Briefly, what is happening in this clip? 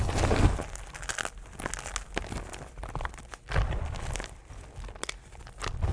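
Hands crushing and crumbling chunks of reformed gym chalk and powder.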